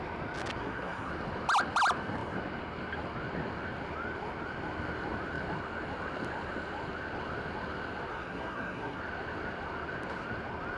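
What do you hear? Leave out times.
Emergency sirens of an ambulance escort run continuously in a fast, repeating yelp.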